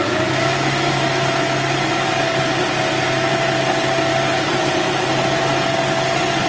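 Electric food processor motor running steadily, its blade mincing raw boneless chicken with milk-soaked bread into a paste. It starts at once and winds down near the end.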